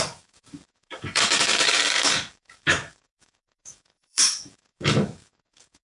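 K'nex plastic rods and connectors being handled and snapped together. There is about a second of rattling plastic clatter, then several sharp clicks as rods snap into the connectors; the sharpest comes a little past halfway.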